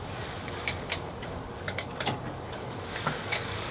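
Scattered light clicks and taps, about six in all, of hands and metal parts being handled at a wood lathe, over a faint steady hiss.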